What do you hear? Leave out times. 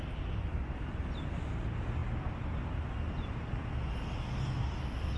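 Freight train's container wagons rolling past on the rails as the train departs, a steady rumble.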